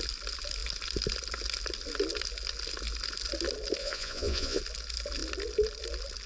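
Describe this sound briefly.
Muffled underwater gurgling and water movement picked up by a camera in its waterproof housing.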